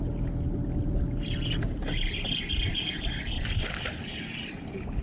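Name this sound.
fishing reel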